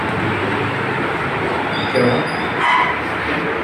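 A dog barks twice over steady background noise: a short yip about two seconds in, then a sharper, louder bark near three seconds.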